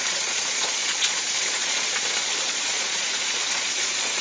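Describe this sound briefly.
Small waterfall spilling steadily over rock into a shallow pool: a continuous splashing hiss of falling water.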